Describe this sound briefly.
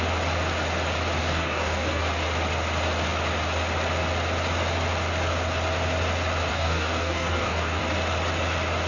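850 hp Albach Diamant 2000 drum wood chipper running at full load, chipping logs and blowing the chips out through its discharge chute. It makes a loud, steady deep drone with a constant high whine over it.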